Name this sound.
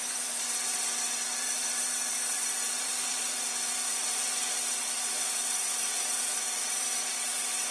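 CNC router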